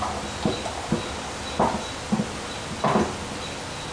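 Soft taps and knocks of a plastic electrical box being set into a hole in a plywood panel and pressed down by hand, about six in all, the strongest about three seconds in.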